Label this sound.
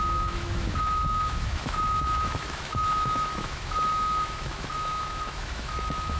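telehandler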